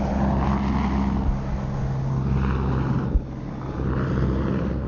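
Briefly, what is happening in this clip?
Eurocopter AS350 helicopter's turbine and three-blade main rotor running loud and steady as it lifts off.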